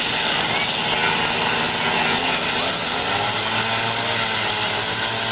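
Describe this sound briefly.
Power tools working ice.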